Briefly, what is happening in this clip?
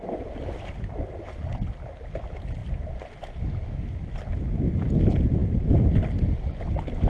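Muffled sloshing and splashing of shallow river water right at a GoPro in its waterproof housing, as someone wades upstream with the camera held low.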